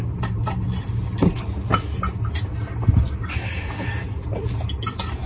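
Light, irregular clicks of a metal fork on a ceramic plate as fried noodles are eaten, with a brief slurp about three and a half seconds in, over a low steady hum.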